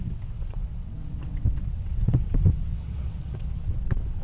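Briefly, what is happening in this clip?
A steady low rumble that swells and throbs, with faint hushed whispering over it.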